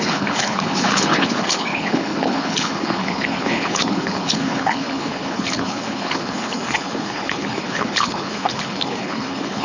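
Osprey eating a fish: irregular sharp clicks and snaps as it tears and crunches the flesh, roughly one or two a second, over a steady background hiss.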